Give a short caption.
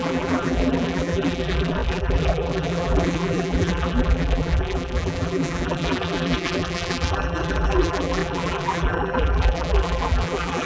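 A freight train's cars rolling past close by, a steady noise of steel wheels on the rails.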